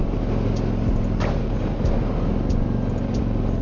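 Harley-Davidson Freewheeler trike's Milwaukee-Eight 114 V-twin running steadily while under way, over a constant rush of road and wind noise.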